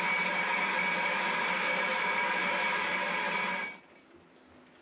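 Myford lathe turning a chamfer on the rim of a miniature locomotive wheel: a steady cutting noise with a ringing tone, which stops abruptly about four seconds in.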